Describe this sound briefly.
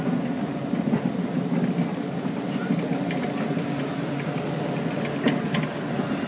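Montpellier line 3 tram gliding slowly past alongside the platform, a steady low rumble.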